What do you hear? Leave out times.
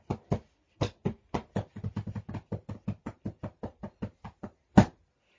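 Drumsticks beating on pillows in quick, uneven strokes, a beginner hitting freely.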